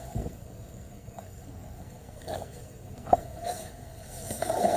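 Water splashing and sloshing as a landing net is worked around a hooked blue catfish at the side of the boat, building up in the last second, with a couple of sharp knocks before it.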